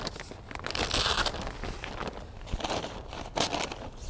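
Velcro hook-and-loop strips being pulled apart and a plastic tarp crinkling as it is peeled off a tent rainfly: irregular rasping, crackling bursts, the longest about a second in.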